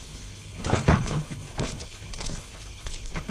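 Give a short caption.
Footsteps and handling noises: scattered scuffs, rustles and knocks.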